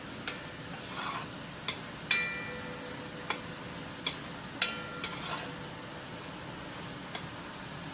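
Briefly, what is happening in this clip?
Curry frying in oil in a pot with a low steady sizzle, while a metal spoon stirs it and knocks against the pot at irregular moments, some knocks ringing briefly.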